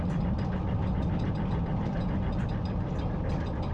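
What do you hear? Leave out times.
Belt-driven metal lathe running, its tool turning the outside diameter of a thin-walled bushing: a steady mechanical running noise with fast, dense ticking.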